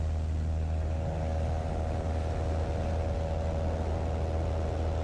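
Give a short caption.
Light aircraft engine and propeller.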